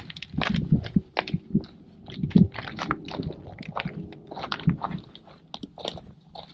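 Footsteps crunching on rocky, gravelly desert ground with brush scraping, in quick irregular steps that fade as the walker moves away.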